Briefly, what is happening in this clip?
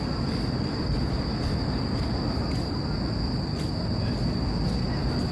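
Night insects chirring in one steady, high, unbroken tone over a low background rumble.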